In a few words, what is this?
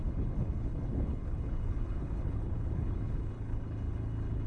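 motorcycle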